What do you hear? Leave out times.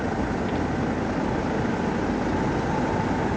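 KingTech K80 model jet turbine of a radio-controlled Rafale running at taxi power.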